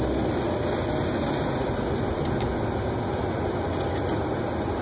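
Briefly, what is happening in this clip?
Car driving in traffic, heard from inside the cabin.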